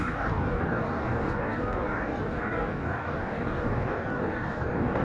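Wind buffeting the camera microphone and the rumble of a mountain bike's tyres on a rocky dirt trail, a steady noise, with a sharp knock near the end.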